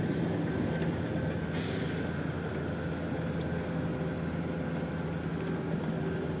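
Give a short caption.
A road-milling machine and a Cat 246D skid-steer loader working the milled asphalt: a steady, loud diesel drone.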